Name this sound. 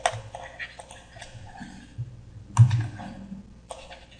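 stylus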